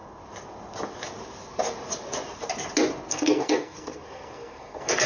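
Light metallic clicks and clinks of hand-handled steel parts: a thrust bearing being worked at on a drill spindle clamped in a vise. A scatter of small sharp taps, the loudest about two and a half to three and a half seconds in and one more near the end.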